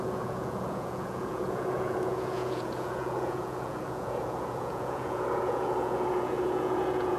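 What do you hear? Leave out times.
Cessna 172R light aircraft flying over: its four-cylinder piston engine and propeller drone steadily, growing louder as the plane comes close overhead.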